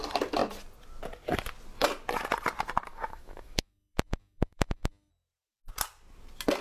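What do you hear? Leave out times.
Glass jars of crayfish tails in sauce being handled, opened and tipped out onto a ceramic plate: knocks and clicks of glass and a metal pull-ring lid, and the wet tails sliding and dropping onto the pile.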